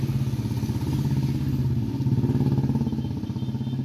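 A motorcycle engine running with a steady low pitch, growing louder to a peak midway and then easing off.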